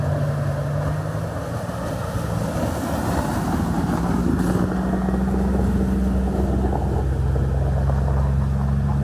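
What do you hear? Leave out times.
Pickup truck driving slowly down a snowy road close by: a steady engine hum whose pitch steps up and down a couple of times, with road noise from the tyres.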